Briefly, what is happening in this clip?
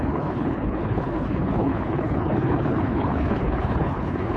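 Steady rotor and engine noise of a large heavy-lift helicopter in flight.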